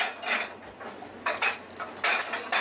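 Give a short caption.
A kitchen knife scraping and cutting at a whole skipjack tuna on a plastic cutting board.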